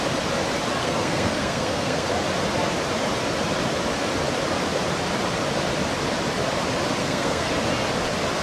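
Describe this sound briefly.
Rocky Brook Falls, a tall waterfall, making a steady roar of falling water.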